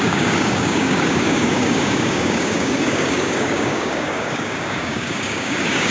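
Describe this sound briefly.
Black Sea surf breaking and washing up a pebble beach.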